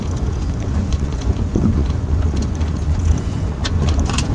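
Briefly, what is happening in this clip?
Cabin noise of a 2001 Hyundai Santa Fe driving off-road on a rutted dirt track: a steady low rumble of engine and tyres, with scattered clicks and knocks from the body and stones under the wheels.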